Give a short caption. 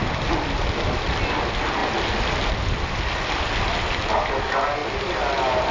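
Heavy tropical rain with wind buffeting the microphone.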